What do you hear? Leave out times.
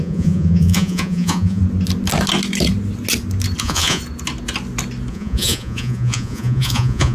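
Irregular small metallic clicks and taps of hand transfer tools and latch needles against a domestic knitting machine's metal needle bed, as stitches are moved and crossed to form cables.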